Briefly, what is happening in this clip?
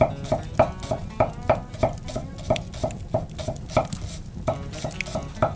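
Chef's knife chopping a red onion on an end-grain wooden cutting board.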